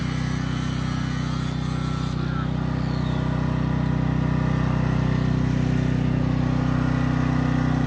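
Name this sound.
angle grinder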